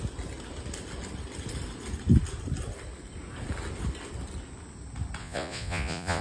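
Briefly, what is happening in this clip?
A horse stepping on sand arena footing: a few scattered dull thuds.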